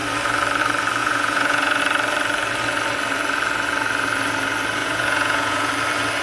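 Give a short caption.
A 1x30 belt sander running steadily while a forged-nail steel letter opener blade is held against the belt for final grinding up to 400 grit.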